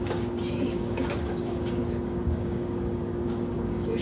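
A steady low hum with a few faint small knocks and rustles, the clearest about two and a half seconds in.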